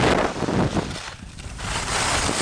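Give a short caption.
Wind rushing over the microphone of a camera carried by a downhill skier at speed, mixed with the scrape of skis on packed snow. The rush dips briefly several times and swells again.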